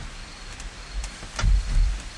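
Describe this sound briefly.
A cloth rubbing across a wooden tabletop.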